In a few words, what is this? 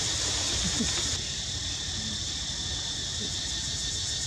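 insects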